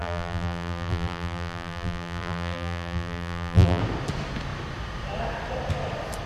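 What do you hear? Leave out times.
A football being kicked on an indoor five-a-side pitch.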